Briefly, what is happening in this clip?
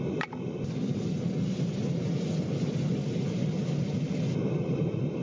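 Gas-fired melting furnace burner running with a steady rushing noise, with scattered sharp metallic clicks and knocks.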